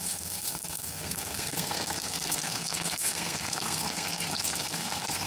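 Neyyappam (rice-and-jaggery batter) deep-frying in hot sunflower oil in an iron kadai: a steady sizzle with many small pops and crackles.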